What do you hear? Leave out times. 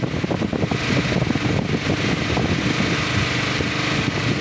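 An engine on the fishing boat running steadily, making a constant mechanical drone.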